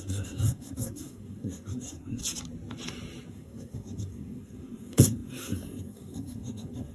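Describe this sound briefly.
Eraser rubbing pencil lines off paper in short, faint scrubbing strokes.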